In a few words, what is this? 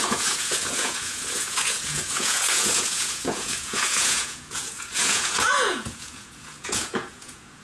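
bubble wrap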